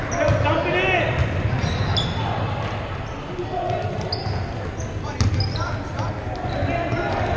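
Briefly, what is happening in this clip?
Basketball game in a large echoing gym: a ball bouncing on the hardwood court among a steady mix of shouting and talking from players and spectators.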